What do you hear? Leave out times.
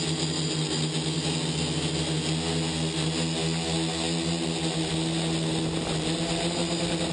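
TBS Discovery quadcopter's brushless motors and propellers buzzing steadily in flight, heard close up from the onboard camera.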